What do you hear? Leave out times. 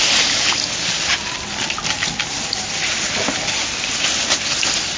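Light water sounds and scattered small clicks and ticks from a steel basin of water as lime juice is squeezed into it.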